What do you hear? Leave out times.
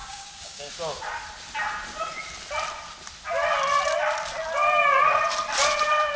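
A pack of beagles bay on a rabbit's trail.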